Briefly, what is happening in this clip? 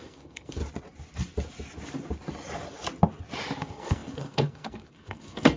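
Handling noise from unpacking: a cardboard box rustling and knocking, with irregular clicks, as hands lift a boxed soldering rework station and its power cord out of the packing.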